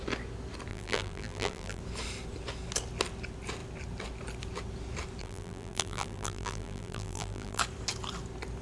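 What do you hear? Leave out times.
Close-up eating sounds of KFC fried chicken: irregular sharp crunches as the breaded skin is bitten and torn, with chewing in between.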